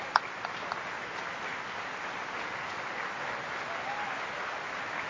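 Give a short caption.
Audience applauding, a steady dense patter of many hands clapping.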